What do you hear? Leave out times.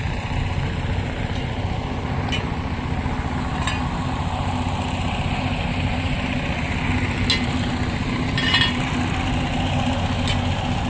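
An engine running steadily with a low hum.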